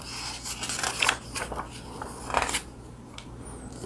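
Pages of a picture book being turned by hand: faint paper rustling with a few brief swishes, the clearest about two and a half seconds in.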